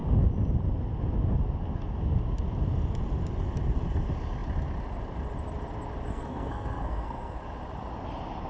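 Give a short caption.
Road and traffic noise heard from a moving bicycle in city streets.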